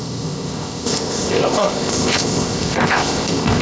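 Handling knocks from the camera being picked up on the boat: a sharp knock about three seconds in and a dull thump shortly after. A low steady hum stops about a second in.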